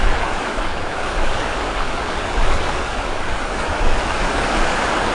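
Surf washing up the beach and swirling through the shallows, rising and falling with each wave, with wind rumbling on the microphone.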